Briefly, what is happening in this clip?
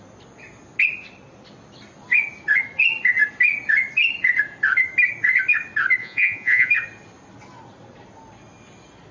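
Yellow-vented bulbul (trucuk) singing.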